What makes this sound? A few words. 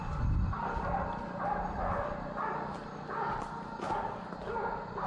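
dog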